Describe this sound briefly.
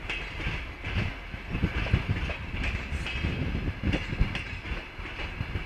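Passenger train coaches rolling slowly through a station, the wheels clicking and knocking over the rail joints over a steady rumble.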